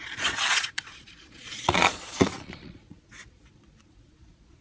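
Kraft-paper box rustling and scraping as a crystal cluster is drawn out of it by hand, with a couple of sharp crackles about two seconds in. The handling stops after about three seconds.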